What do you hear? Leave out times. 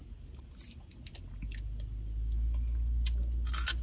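Close-up chewing of raw baby carrots.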